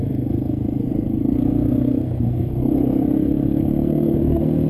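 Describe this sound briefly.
Dirt bike engines running as the motorcycles ride a dirt trail, the engine pitch rising and falling with the throttle.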